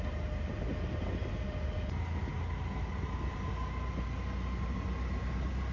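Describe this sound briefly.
Loud, steady rumble of road and wind noise heard on board a vehicle moving through city traffic, with a faint high whine that comes and goes a few times.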